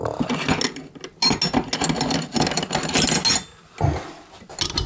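Metal ring spanners clinking and clattering as they are rummaged for and picked up: a quick run of sharp metallic clicks over about two seconds, then a few lighter knocks near the end.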